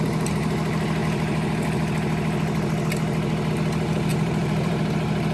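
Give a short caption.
Diesel engine of a 2005 Freightliner garbage truck running steadily close by, a loud, even hum with several pitched tones.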